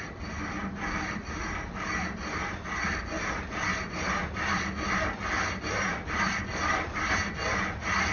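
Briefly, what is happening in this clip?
Hand hacksaw cutting through 1-inch aluminum bar stock in steady, even back-and-forth strokes.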